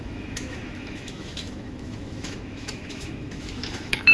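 Metal engine parts and tools being handled, with scattered faint clicks, then a sharp metallic clink that rings briefly near the end; a steady low hum underneath.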